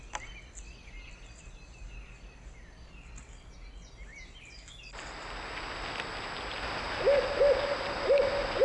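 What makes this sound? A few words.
owl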